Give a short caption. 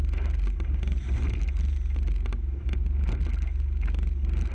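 Small boat under way at sea: a loud, steady low rumble of wind buffeting the microphone over the boat's motor, broken by frequent knocks and slaps.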